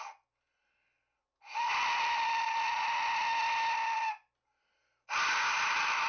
Sound effects > Objects / House appliances
WHSTMech-Blue Snowball Microphone, CU Aztec Death Whistle Nicholas Judy TDC
An aztec death whistle.